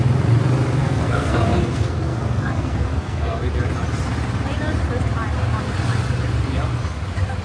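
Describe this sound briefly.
Motorised tricycle ride heard from inside the sidecar: the motor runs steadily with road noise.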